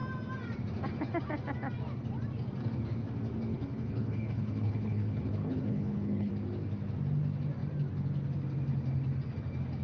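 A turning carousel's low, steady drone, with a brief voice about a second in.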